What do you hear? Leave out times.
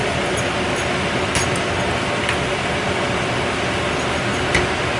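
A room air conditioner running with a steady hum, and over it a scattering of short metal clinks and knocks as cans are handled and set down on a countertop.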